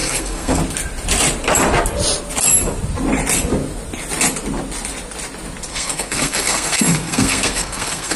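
Crinkling of a clear plastic parts bag, with irregular small clicks and knocks as parts are handled. One sharp click, about two and a half seconds in, is the loudest.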